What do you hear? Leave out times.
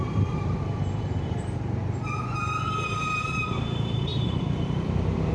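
City street traffic with a steady low rumble.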